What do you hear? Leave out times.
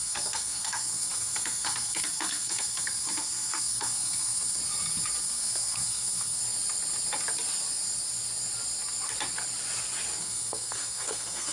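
Irregular light clicks and taps of wires and a screwdriver being worked into the terminals of a generator outlet receptacle, over a steady high chorus of insects.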